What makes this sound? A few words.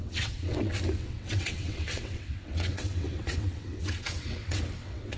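footsteps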